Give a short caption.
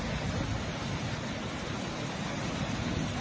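Steady rush of floodwater.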